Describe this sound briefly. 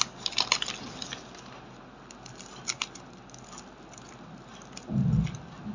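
Thin plastic zip-lock bag crinkling and rustling in bursts as hands open it and squeeze clay out of it.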